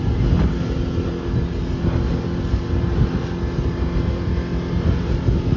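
Motorboat running at speed, its engine a steady drone, with wind buffeting the microphone and the rush of water along the hull.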